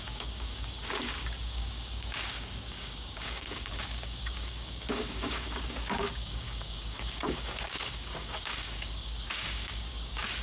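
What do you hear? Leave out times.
Manual cane cutter swung through tall grass and weeds.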